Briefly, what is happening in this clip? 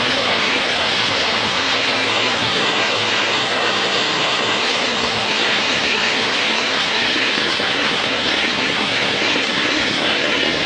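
Rotexmaster BX218 wood chipper running under its electric motor while chipping wood fed through its infeed rollers.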